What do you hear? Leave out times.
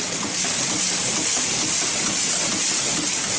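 Corrugated-carton folding and gluing machine running at high speed, a steady dense clatter of belts, rollers and feeding blanks with hiss and a low hum.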